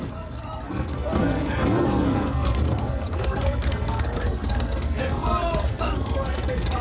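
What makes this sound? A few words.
car engine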